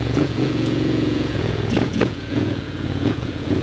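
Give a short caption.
Honda X-ADV 750's parallel-twin engine through an Akrapovic exhaust, accelerating hard several times.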